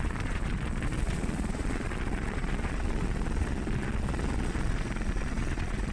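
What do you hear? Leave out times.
Helicopter close by at take-off.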